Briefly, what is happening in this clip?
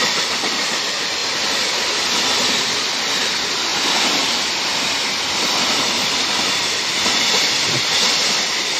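Electric-hauled intermodal freight train passing close by, its wagons loaded with lorry semi-trailers. The steady loud rumble and clatter of the wagon wheels on the rails fills the whole stretch.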